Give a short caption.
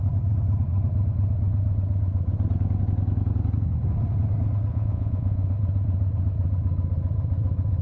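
Cruiser motorcycle engine running at low speed, with a steady low rumble and a few brief rises in the engine note as the throttle is opened.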